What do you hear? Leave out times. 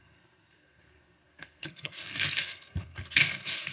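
Pencil scratching and rubbing on paper clipped to a hard board.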